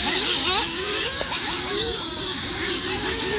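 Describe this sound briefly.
Several radio-controlled off-road race cars running together, their motors' whine repeatedly rising and falling in pitch as they accelerate and brake around the track.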